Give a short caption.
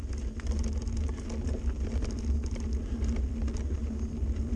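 Mountain bike rolling fast over a gravel and stony forest track, heard through a camera mounted on the bike: a loud, steady low rumble of wind buffeting and tyre noise, with frequent small rattles and clicks from stones and the bike's frame.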